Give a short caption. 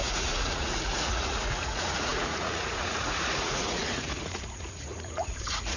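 Light splashing and sloshing of fish-pond water as fish stir at the surface.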